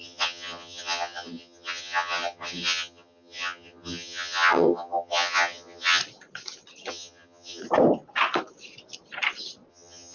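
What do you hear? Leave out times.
Irregular rustling and crinkling of paper and bag material as someone rummages through a backpack and pulls out sheets of paper.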